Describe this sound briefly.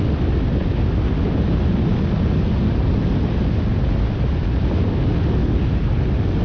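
Cessna 172's four-cylinder engine and propeller running steadily in flight on final approach, under a loud, even rush of airflow buffeting an outside-mounted camera microphone.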